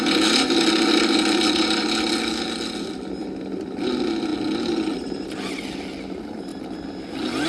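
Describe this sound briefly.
Simulated V8 turbo engine sound from a speaker sound module on a Traxxas Mustang 4Tec 2.0 RC car.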